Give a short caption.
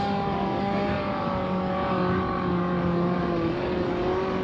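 A 4x4 pickup's engine labouring at high revs as it climbs a steep sand dune: a steady, loud engine note that sags slowly in pitch as the climb goes on.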